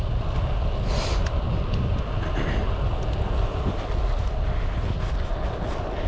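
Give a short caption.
Wind buffeting the microphone of a camera on a moving bicycle.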